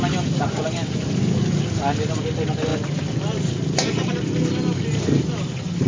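A small engine idling steadily, most likely a motorcycle, under background chatter, with one sharp click about four seconds in.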